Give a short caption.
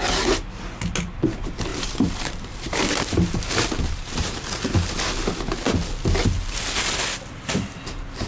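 A cardboard box being slid around and its lid opened by hand: irregular scrapes, taps and rustling with tearing-like crinkles.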